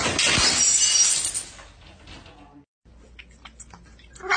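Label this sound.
cat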